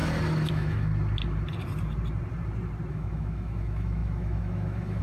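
Steady low motor-like hum and rumble, with a few faint light clicks in the first two seconds.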